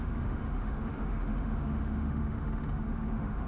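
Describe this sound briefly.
BMW roadster driving along, its engine running under steady load over road and wind noise. The engine note shifts pitch a few times as speed changes.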